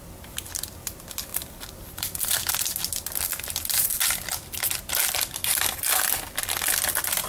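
Foil wrapper of a Bowman baseball card pack being torn open and crinkled by hand, an irregular crackling that starts about half a second in and is loudest in the middle.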